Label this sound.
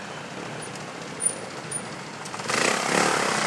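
motorcycle engine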